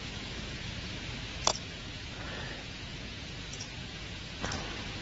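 Computer mouse clicking three times against near-silent room tone, about one and a half seconds in, near four and just before five, each click a quick double tick.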